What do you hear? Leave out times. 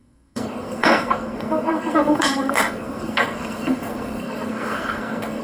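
Small ceramic dishes clinking on a wooden cutting board.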